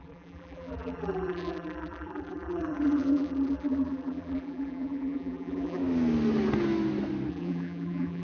Scratchers Ln, West Kingsdown, Longfield, UK - BSB 2005 ... Superbikes ... FP2 contd ...
British Superbikes 2005 ... Superbikes ... FP2 contd ... one point stereo mic to minidisk ...